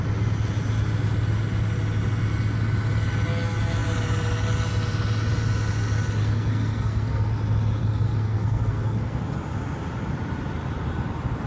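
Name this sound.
RC plane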